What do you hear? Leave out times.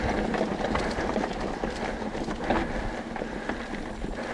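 Mountain bike descending a loose, rocky trail: tyres crunching over gravel and stones, with a steady clatter of the bike rattling over rocks.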